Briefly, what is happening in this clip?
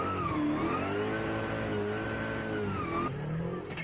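Toyota GT86 drift car's engine revving up and down over and over in quick rising and falling sweeps as the car slides sideways, with tyres skidding on the wet surface.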